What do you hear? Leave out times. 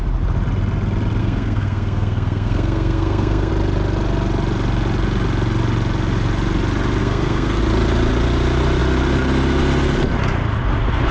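Honda Super Cub C125's single-cylinder four-stroke engine and exhaust running on the move, its note rising and falling with throttle and gear changes.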